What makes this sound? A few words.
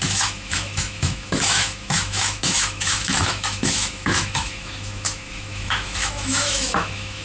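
spoon in bowl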